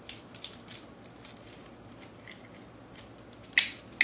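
Small plastic utensils being handled in their clear wrapping: a few light clicks and crinkles, then two sharp plastic snaps about half a second apart near the end.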